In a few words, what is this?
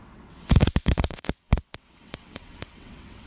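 spark gap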